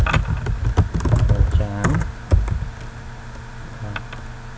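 Typing on a computer keyboard: quick keystrokes for the first two and a half seconds, then only a few scattered keys.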